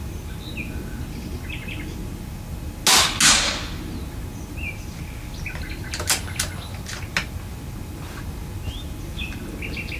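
A single rifle shot about three seconds in, followed a third of a second later by a second sharp crack that trails off. Two much fainter sharp clicks come a few seconds later, over faint bird chirps.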